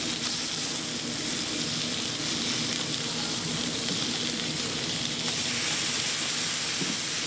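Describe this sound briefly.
Pork belly slices and yakisoba noodles sizzling on a hot flat-top griddle.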